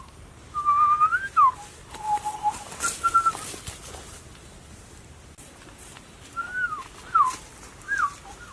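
A series of short whistled notes, some held level and some gliding up or down, in two bursts with a pause of a few seconds between them. A brief rustle comes about three seconds in.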